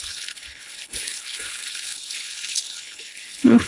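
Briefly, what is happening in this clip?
Sucuk sausage slices faintly sizzling on a hot marble slab over a wood fire, a steady quiet hiss.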